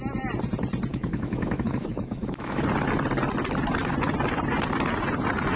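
Motorcycle engine running at low speed with a steady pulsing note. About two and a half seconds in there is a click, then wind rushes over the microphone as the bike picks up speed.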